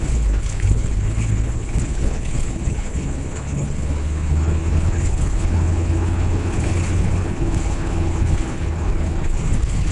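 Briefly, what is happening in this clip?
Moving road vehicle heard from inside the cabin: a steady low engine and road rumble.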